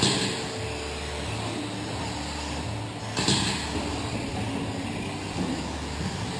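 Electric 1/10-scale 2wd RC buggies with 17.5-turn brushless motors running on an indoor dirt track, over a steady low hum, with two short louder bursts of hiss near the start and about three seconds in.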